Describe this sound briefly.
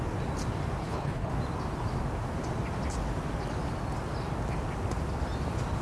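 Outdoor ambience: a steady low rumble with faint, very short high chirps of small birds scattered through it.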